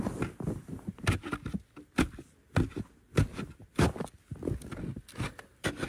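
Metal shovel chopping into hard-packed snow and ice over a beaver trap set: a run of sharp crunching strikes, the loudest coming about every half second between roughly one and four seconds in, with softer crunching between.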